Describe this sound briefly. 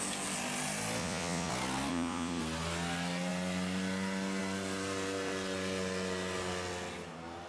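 A 1977 Vespa's 8.8 hp single-cylinder two-stroke engine running hard under heavy load, pulling the scooter up a 35-degree slope.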